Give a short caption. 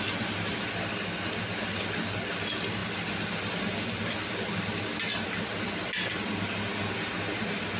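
Flat stainless-steel spatula scraping and clinking against a tawa as a stuffed paratha is pressed and turned in oil. Short scrapes come now and then in small clusters over a steady background hum.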